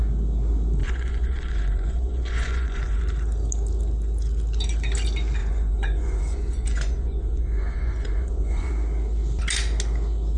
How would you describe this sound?
Sound effects > Objects / House appliances
FOODMisc-Samsung Galaxy Smartphone, CU Juicer, Squeeze Lemon, Lime, Slight Movements, Drips Nicholas Judy TDC
A juicer squeezing lemon and lime with slight movement and drips.
drip, foley, juicer, lemon, lime, movement, Phone-recording, squeeze